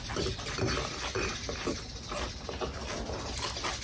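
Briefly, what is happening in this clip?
Close-miked eating sounds: chewing fried quail and rice, with wet lip smacks and irregular small clicks.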